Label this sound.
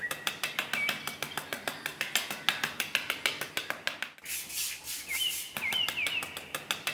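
trowel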